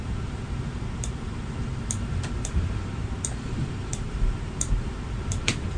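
Light, scattered clicks of a computer mouse, about ten at irregular intervals, over a faint background hum.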